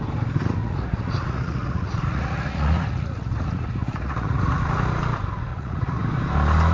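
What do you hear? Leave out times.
Royal Enfield Himalayan's single-cylinder engine running at low speed, pulsing steadily.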